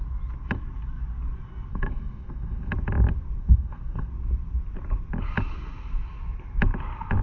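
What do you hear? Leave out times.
Motorcycle on the move: a steady low engine and road rumble, broken by many short sharp knocks and rattles.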